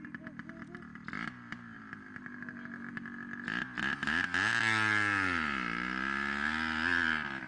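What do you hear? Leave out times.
Small off-road engine running steadily.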